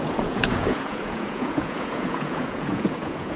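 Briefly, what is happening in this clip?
Sea surf washing against a rocky shore, with wind buffeting the microphone, heaviest in the first two-thirds and easing off later.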